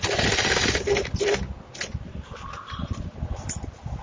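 A zipper pulled open, a rasp lasting about a second and a half, followed by scattered light clicks.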